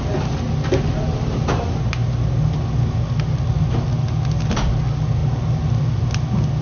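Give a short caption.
Raw beef burger patties starting to sizzle on the hot grates of a charbroiler, with scattered sharp pops and crackles over a steady low rumble.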